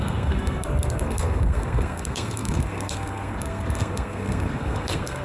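Lump charcoal burning with open flames in a barbecue grill, giving off scattered sharp crackles and pops, the loudest about two and five seconds in. A low rumble of wind on the microphone runs underneath.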